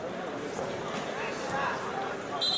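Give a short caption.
Voices chattering in a gym hall.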